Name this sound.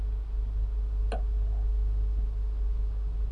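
computer mouse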